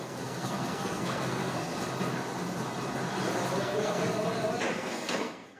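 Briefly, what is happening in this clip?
Black borewell pipe being fed off a truck-mounted reel and lowered down the bore.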